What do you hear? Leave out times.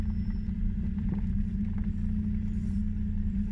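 Daewoo Tico driving off-road, its small three-cylinder engine running at a steady drone with a low rumble underneath. A few light knocks come through along the way.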